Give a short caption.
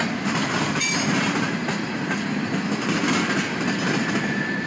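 Freight train cars (covered hoppers and coal hoppers) rolling steadily past: a continuous rumble of steel wheels on rail, broken by irregular clicks and clanks as wheels pass over rail joints.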